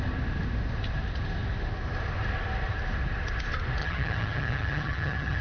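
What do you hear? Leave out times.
Wind buffeting the microphone of a moving bicycle over steady city traffic noise, with a thin steady high tone through most of it.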